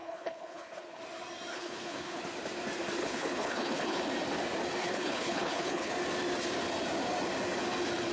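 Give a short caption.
Norfolk Southern freight train's lead locomotive, an EMD SD70ACe, sounding its horn for a grade crossing.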